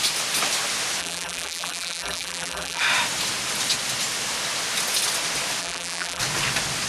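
Steady hiss with scattered light ticks, and a brief louder rustle about two and a half seconds in.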